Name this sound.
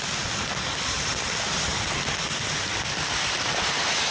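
wind and rain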